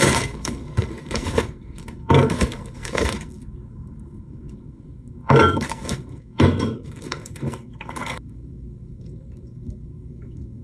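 Plastic bag of frozen shrimp crinkling as it is opened and handled, then frozen shrimp dropping into a glass bowl with sharp clinks, the loudest about five and a half seconds in.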